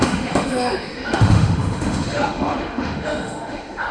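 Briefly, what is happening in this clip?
Futsal ball being kicked and bouncing on a tiled indoor court, many sharp knocks scattered through the play, echoing in a large hall. Players' shouts and calls mix in.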